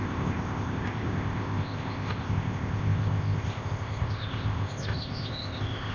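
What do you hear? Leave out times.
Outdoor field ambience: a steady low hum and hiss.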